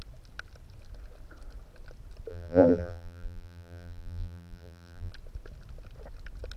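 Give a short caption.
Underwater sound picked up by a camera in its waterproof housing: a steady low rumble with faint scattered crackling clicks.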